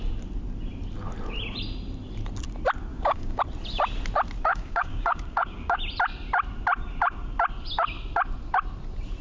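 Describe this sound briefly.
Turkey calling.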